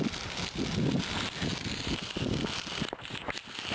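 Bicycle ridden along a gravel path: a steady crunch and rattle from the tyres and frame, with low rumbles of wind buffeting the microphone every second or so.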